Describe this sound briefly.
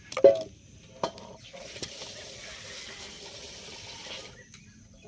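Split firewood being pushed and knocked against stones while a dying wood fire is tended, with scattered sharp knocks.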